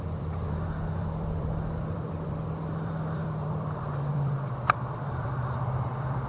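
Handling noise from a camera being adjusted on a tripod mount, with one sharp click about four and a half seconds in, over a steady low hum.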